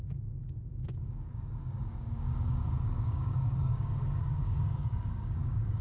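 Car's engine and tyre noise on the highway, heard from inside the cabin as a steady low rumble. It grows louder about two seconds in as the car speeds up behind a semi-truck.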